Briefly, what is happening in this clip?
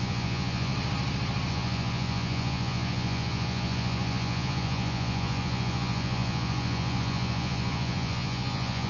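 A 42-inch bandsaw mill running steadily while a teak log is sawn lengthwise on its carriage.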